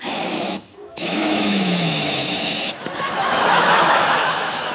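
Helium hissing from a disposable balloon canister's valve into a latex balloon as it inflates: a short burst, a brief stop about a second in, then a long steady hiss.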